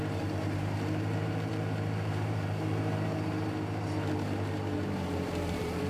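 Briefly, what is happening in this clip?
Zamboni ice resurfacer's engine running steadily as the machine drives over the ice.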